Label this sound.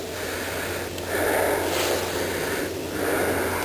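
breathing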